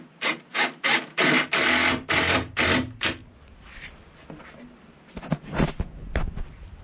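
A run of about nine short scraping strokes, growing longer as they go, like something rubbed back and forth against plywood, followed a couple of seconds later by a few knocks.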